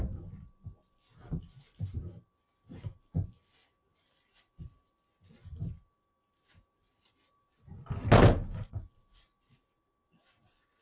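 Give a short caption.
Handling noise from hand-tying a broomcorn whisk broom with twine.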